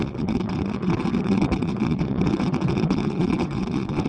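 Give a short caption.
Wind buffeting the microphone of a handlebar-mounted action camera.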